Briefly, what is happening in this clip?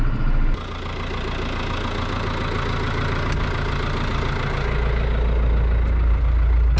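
New Holland TD85 tractor's turbo diesel engine idling steadily.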